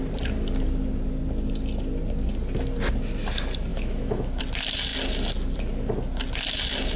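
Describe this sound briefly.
Paper and plastic takeout wrapping crinkling and rustling in bursts as fried snacks are handled.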